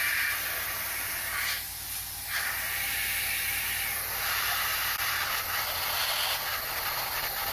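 Airbrush spraying paint: a steady hiss of air with a low hum underneath, the hiss dipping briefly about one and a half seconds in.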